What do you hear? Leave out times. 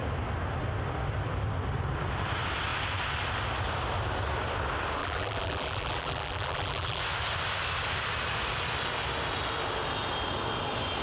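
Boeing 777 twin jet engines during the landing rollout on a wet runway, with thrust reversers deployed.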